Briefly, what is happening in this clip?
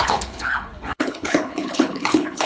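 A dog's paws scratching and bumping against a glass door.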